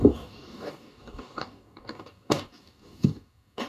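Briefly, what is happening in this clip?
Latches of a small tan polymer hard case being snapped open and the lid lifted.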